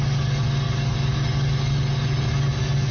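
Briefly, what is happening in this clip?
Car engine and road noise droning steadily inside the cabin while cruising.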